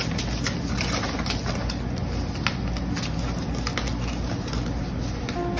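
Two puppies play-wrestling on newspaper: irregular light clicks and rustles of paws scrabbling on the paper over a low steady hum.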